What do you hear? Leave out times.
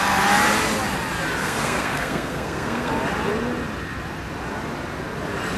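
Several racing snowmobile engines revving up and easing off as the sleds run the track.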